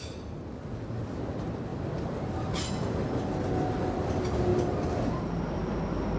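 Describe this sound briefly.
Freight train passing.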